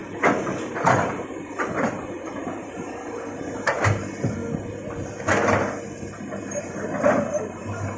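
Hitachi hydraulic excavator's diesel engine running steadily, with half a dozen sharp knocks and clanks from the machine as it swings and works.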